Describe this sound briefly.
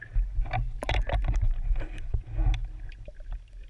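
Water sloshing and rumbling, muffled as heard through a submerged camera, with scattered knocks and swells of louder churning as a swimmer moves underwater.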